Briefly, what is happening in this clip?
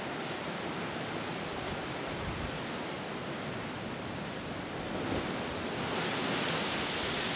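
Ocean surf breaking on lava rock: a continuous rush of waves and spray, swelling and easing, with low thuds as heavier waves hit.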